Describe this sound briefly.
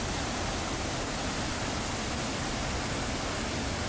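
Rainbow Falls on the Steel River: whitewater pouring over rock ledges and through boulder rapids, a steady rushing of water.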